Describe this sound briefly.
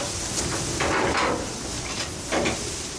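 Steel door of a chopped 1932 Ford coupe being handled on its hinges: a run of metal scrapes and knocks.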